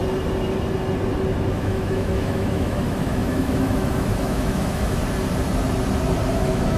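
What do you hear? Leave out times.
VR Pendolino (Sm3) electric tilting train moving along the platform.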